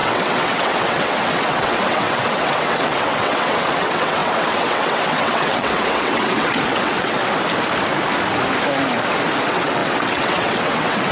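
Stream water rushing steadily over rocks, with a few faint clicks.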